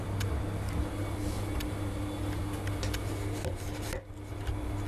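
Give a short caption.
Bosch front-loading washing machine washing at 90 °C: the drum turns the soapy laundry over a steady motor hum.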